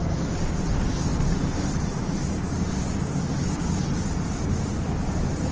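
Scratchy writing strokes, several a second, as a problem is written out by hand, over a steady low hum.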